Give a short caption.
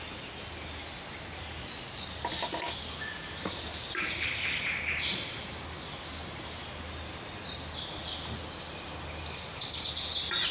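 A songbird singing outdoors.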